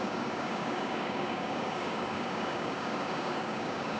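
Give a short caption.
Steady cabin noise of a Boeing 757-200 in flight, a constant rush of engine and airflow heard through the fuselage.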